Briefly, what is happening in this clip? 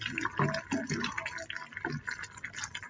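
Goat lungs and offal bubbling in a pan of simmering liquid, the water the washed lungs have let out, with a wooden spatula stirring through it and a few louder strokes against the pan.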